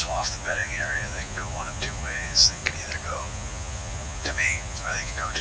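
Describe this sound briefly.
A man whispering close to the microphone, in short phrases with sharp hissing consonants, over a steady low hum.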